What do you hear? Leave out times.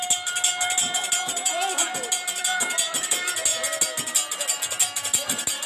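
Brass hand cymbals (kartals) of a kirtan clashing rapidly and continuously.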